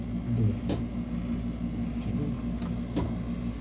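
Two sharp clicks, about a second in and near three seconds in, from handling the plastic instrument cluster housing, over a steady low electrical hum.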